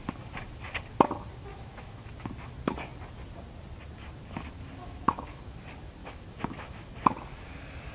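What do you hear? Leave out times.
Tennis ball being struck by rackets and bouncing on a clay court during a rally.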